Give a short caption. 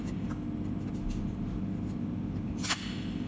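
Cold welding machine discharging through its electrode onto metal.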